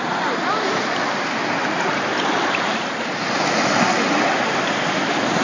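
Shallow sea water lapping and sloshing right at the microphone, with small gurgles, getting a little louder and brighter about halfway through.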